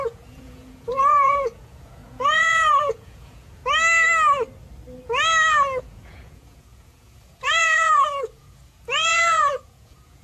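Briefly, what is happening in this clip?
Domestic cat meowing over and over.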